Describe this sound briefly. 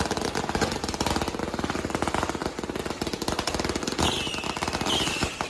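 Firecrackers and ground fireworks going off nonstop in a rapid, dense crackle.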